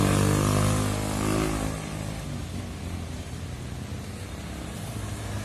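Motor scooters and motorcycles passing close by, the engine note sagging in pitch and fading after about two seconds. It gives way to a steady, quieter traffic noise with tyre hiss on the wet road.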